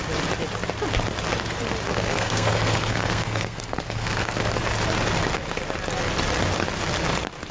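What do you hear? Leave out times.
Steady rain falling and pattering on umbrellas, a dense irregular patter.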